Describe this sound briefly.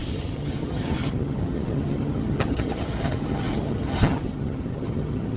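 Handling noise of small objects being moved about: rubbing and scraping in repeated bursts, with a couple of sharp knocks, over a steady low hum.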